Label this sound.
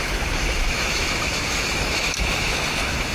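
sea waves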